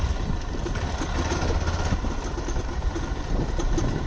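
Motorcycle engine running steadily as the bike is ridden slowly over a rough dirt track, with a few faint small clicks and rattles.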